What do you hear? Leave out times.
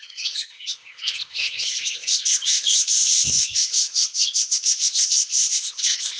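A flock of budgerigars chattering and warbling without a break, with wing flaps and short low thumps as birds move about in leafy branches.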